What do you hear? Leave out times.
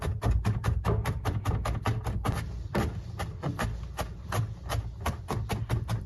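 Santoku knife chopping green onion and garlic on a plastic cutting board. Scattered cuts come first.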